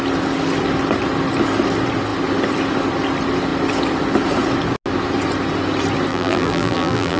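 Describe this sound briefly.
Wooden spatula stirring macaroni through thick cheese white sauce in a non-stick pan, a soft wet, sloppy churning, over a steady low hum.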